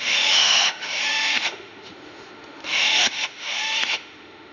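Milwaukee cordless rivet tool pulling a pop rivet through aluminium sheet, its motor whirring in two short runs twice over, each run rising in pitch and then holding. A sharp snap comes about three seconds in, as the rivet's mandrel breaks off.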